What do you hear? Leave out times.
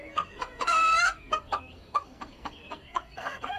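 Chickens clucking and calling in many short, varied notes.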